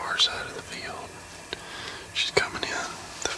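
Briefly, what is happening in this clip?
A man whispering close to the microphone in short phrases.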